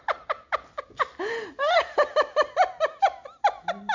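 A woman laughing hard in a fast, unbroken run of short pitched bursts, about four or five a second.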